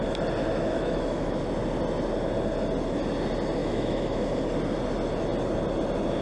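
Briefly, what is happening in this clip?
Class 43 HST power car's diesel engine running with a steady drone as the InterCity 125 pulls slowly out of the platform.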